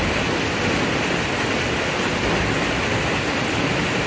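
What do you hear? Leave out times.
Steady rain falling, a constant even hiss with no change throughout.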